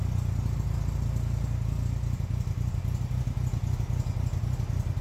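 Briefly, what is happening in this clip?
1954 MG TF's four-cylinder engine running at a steady idle just after a cold start.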